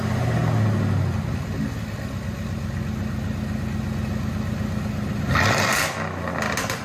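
Supercharged V8 of a Ford F-150 Lightning pickup firing up through its side-exit dual tips. It flares and settles to a steady idle, then is revved once about five and a half seconds in.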